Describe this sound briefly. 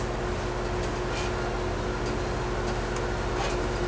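Steady electrical hum and hiss with a few faint, scattered clicks.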